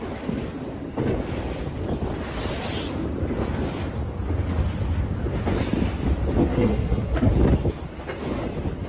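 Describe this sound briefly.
BNSF intermodal freight train of double-stack cars passing close at speed: a continuous rumble with steady wheel clatter over the rail joints and brief high wheel squeals now and then.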